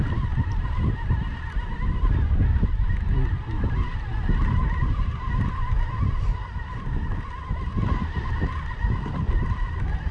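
Spinning reel being cranked to bring in a hooked fish, its gears giving a steady wavering whine, over heavy wind rumble on the microphone.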